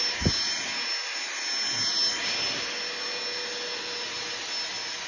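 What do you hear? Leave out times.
Dyson DC16 (Root 6) cordless handheld vacuum running steadily with its crevice tool along carpeted stair edges: a steady motor whine over a rush of air, with a few light knocks.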